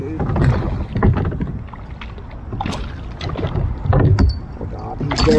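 A hooked fish being fought beside a plastic kayak: a few scattered knocks against the hull, then a splash near the end as the fish thrashes at the surface by the net.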